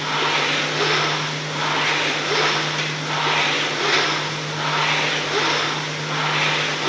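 Concept2 indoor rowing machine's air-resistance flywheel whooshing, surging with each stroke at about one stroke every one and a half seconds, over a steady low hum.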